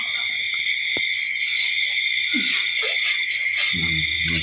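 Steady, continuous chirring of night insects such as crickets. A low pitched sound comes in near the end.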